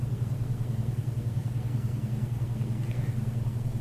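Room tone: a steady low hum with no other sound beyond a faint tick about three seconds in.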